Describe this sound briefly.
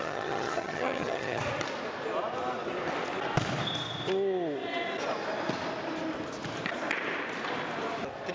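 Indoor mini-football game in a sports hall: players shouting and calling to each other over the thuds of the ball being kicked, all echoing in the hall.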